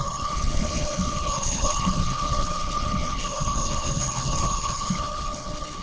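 Electric deep-sea fishing reel's motor whining steadily as it winds in line, its pitch dipping and rising slightly under the load of a fish on the bent rod.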